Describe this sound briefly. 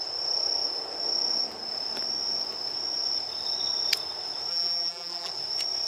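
Crickets trilling in one steady, high continuous note.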